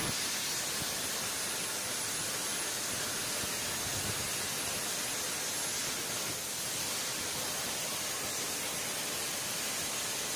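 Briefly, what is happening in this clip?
Hypertherm MAXPRO200 plasma torch on a CNC gantry table cutting metal plate.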